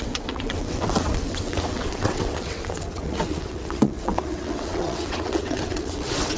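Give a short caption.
Open-air ambience on a fishing boat: a steady low rumble of wind on the microphone with scattered knocks.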